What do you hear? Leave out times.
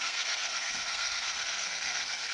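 Steady, even hiss of a quiet room's background noise.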